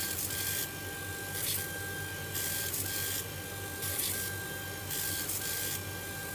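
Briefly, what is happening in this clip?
Laser engraver raster-engraving a beech wood name plate.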